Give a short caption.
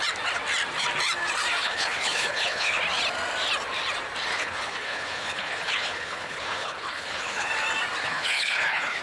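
Chickens clucking and calling.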